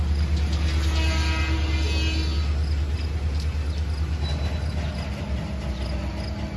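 Freight train gondola cars rolling slowly past on jointed track, a steady low rumble of steel wheels on rail that slowly fades, with a faint high squeal from the running gear about one and a half seconds in.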